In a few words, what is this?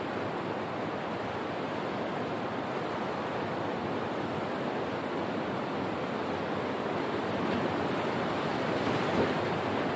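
ocean waves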